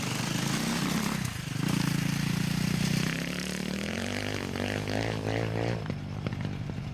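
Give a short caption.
Motocross bike engine accelerating away, its pitch climbing, dropping back and climbing again as it shifts up.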